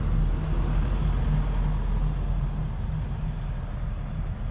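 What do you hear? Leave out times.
A road vehicle passing.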